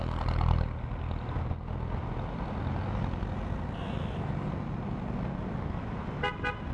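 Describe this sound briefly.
Motorcycle engine running in slow city traffic.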